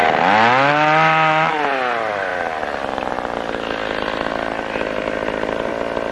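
Two-stroke chainsaw revving up sharply just after the start, holding high for about a second, then dropping back and running steadily as it cuts into a log.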